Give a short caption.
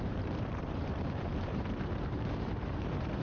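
Open-cockpit race car at racing speed: the engine running hard under load, mixed with heavy wind buffeting on the microphone.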